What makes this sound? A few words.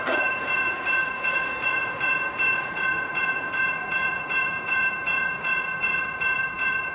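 crossing bell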